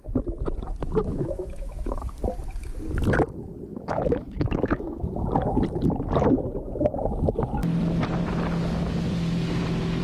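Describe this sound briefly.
Muffled underwater sound from a camera held in the sea: a low rumble with irregular clicks and crackles of water and handling against the housing.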